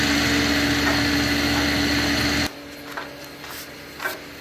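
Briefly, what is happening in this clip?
Truck-mounted Fassi F65 knuckle-boom crane's hydraulics running as the boom moves, a steady hum with a held whine over a low rumble.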